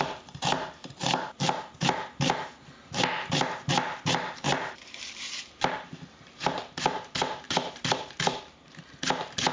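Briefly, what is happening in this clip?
Chef's knife chopping vegetables (onion, green onion, king oyster mushroom) on a wooden cutting board.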